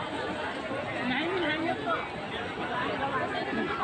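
Several people chattering and calling out to one another over a steady rushing noise.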